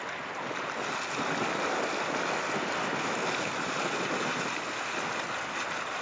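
Steady rush of river water with wind buffeting the microphone, swelling a little in the middle.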